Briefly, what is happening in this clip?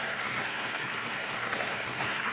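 Heavy rain falling steadily on a clear plastic umbrella and wet ground.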